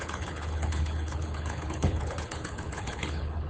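Steady low hum inside an elevator car, with faint rapid ticking over it and one sharp click a little over one and a half seconds in.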